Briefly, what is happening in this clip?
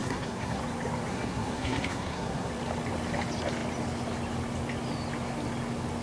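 Lakeshore water lapping and trickling under a steady low hum.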